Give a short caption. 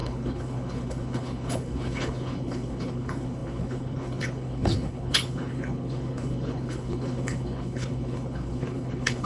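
Close-miked chewing and mouth sounds of someone eating a poke bowl of raw salmon and rice, with occasional sharp clicks. A steady low hum runs underneath.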